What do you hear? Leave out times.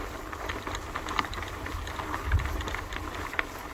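Footsteps crunching irregularly on a gravel forest track, over a low rumble of wind in the microphone.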